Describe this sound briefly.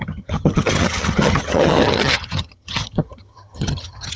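Unboxing handling noise: the cardboard box is scraped and rustled.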